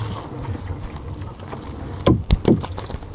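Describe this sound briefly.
Wet gill net being hauled and handled aboard a small fishing boat: rustling and scraping of the net and gloved hands, with a few sharp knocks against the boat scattered through, over a low rumbling background.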